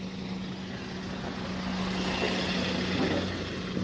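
Steady engine drone: a constant low hum under a rushing hiss, growing a little louder past the middle.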